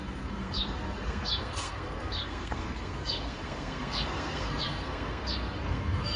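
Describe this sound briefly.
Small kittens mewing.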